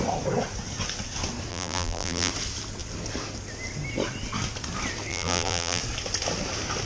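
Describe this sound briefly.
Labrador dogs playing in a muddy stream, splashing and scrambling through the water and mud.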